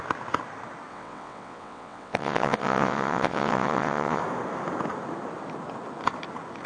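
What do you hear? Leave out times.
Aerial fireworks display heard from about a quarter mile away.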